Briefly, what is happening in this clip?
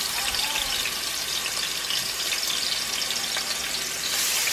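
Garlic and white onion sizzling in hot oil in a stainless steel pot, with a few sharp clicks.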